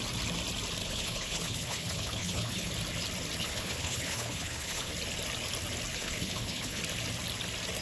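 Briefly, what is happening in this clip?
Water pouring and trickling steadily into a small koi pond, an unbroken splashing flow.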